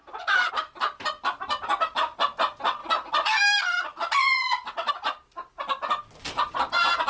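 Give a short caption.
Roosters clucking and crowing, call after call with short gaps, several calls sliding down in pitch.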